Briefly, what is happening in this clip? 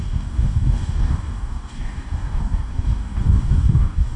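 Low, irregular rumbling on the microphone.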